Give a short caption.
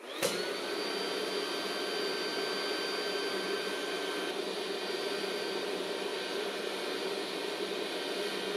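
Home-built turbocharger-based gas turbine engine running, with a steady high whine over a rushing exhaust noise.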